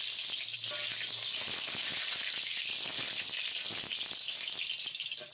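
Dried red chillies sizzling in hot vegetable oil in a kadai: a steady high hiss with many small crackling pops, easing slightly near the end.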